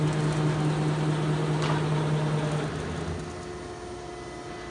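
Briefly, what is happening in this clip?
Automatic film winder running: a steady machine hum.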